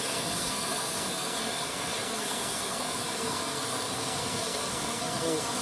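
Steady hiss of steam escaping from GWR Castle-class steam locomotives standing in steam, with no sudden changes.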